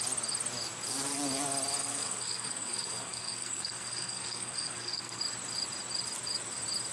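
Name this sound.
cricket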